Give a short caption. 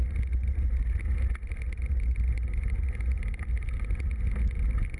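Mountain bike riding along a dirt trail, heard through a handlebar-mounted camera: a loud, steady low rumble of wind and vibration on the microphone.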